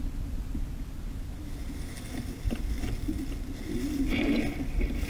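Wind buffeting the camera microphone as a steady low rumble, with a brief, louder rustling sound about four seconds in.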